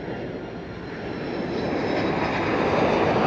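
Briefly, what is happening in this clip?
Airbus A330-200 twin-jet airliner passing low on final approach and flaring to land.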